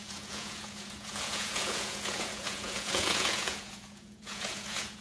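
Plastic wrapping crinkling as it is handled and pulled at. The crackling peaks about three seconds in, then dies down to a few faint rustles.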